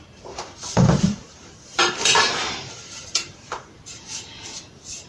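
Metal grill-leg tubes knocking and clanking together as a short leg is hooked into a long leg: a dull knock about half a second in, a louder ringing clank about one and a half seconds in, then a few lighter taps.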